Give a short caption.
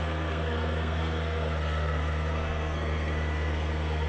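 Kioti DK40se compact tractor's diesel engine running steadily while the tractor works its front loader and grapple.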